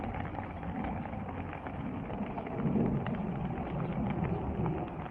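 Rain falling on garden plants and ground: a steady hiss with many scattered drop ticks, over a low rumble that grows stronger about three seconds in.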